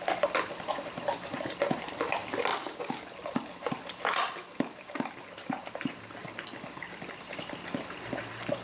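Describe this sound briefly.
A dog licking ice cream out of a small cup held in a hand.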